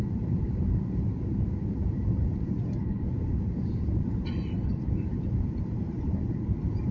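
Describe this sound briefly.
Airliner cabin noise during descent: the steady low rumble of the jet engines and airflow heard from inside the passenger cabin.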